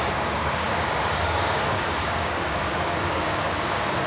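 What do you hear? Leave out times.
Steady, even roar of distant city and motorway traffic heard from high above, picked up by a tablet's built-in microphone.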